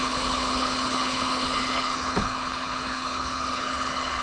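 A 1200-watt electric heat gun running steadily, its fan blowing with a low motor hum. There is one faint clink a little past halfway.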